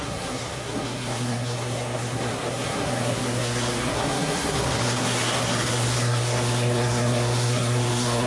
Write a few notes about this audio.
Walking in a small alley, Traditional Market, Traffic Sound, Freezer sound, Zoom H4n